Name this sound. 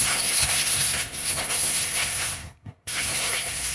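hiss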